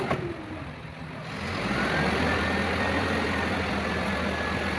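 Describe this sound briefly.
Truck engine running steadily, with a higher whine that rises and falls over it and people talking. The sound comes in several short takes that cut off abruptly.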